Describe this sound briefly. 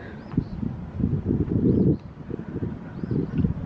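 Wind buffeting the microphone, with irregular footsteps over dry leaves and mulch.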